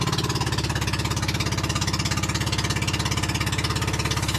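Outrigger pump boat's engine running steadily at cruising speed, with a rapid, even pulse.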